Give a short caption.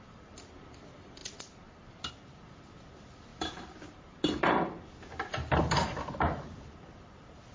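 Small metal tools and parts being handled on a steel workbench and vise: scattered light clicks and clinks.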